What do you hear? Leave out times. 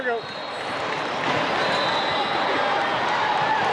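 Busy multi-court volleyball hall: a steady din of many voices and balls being hit and bouncing across the courts, cut by several short, high referee whistle blasts.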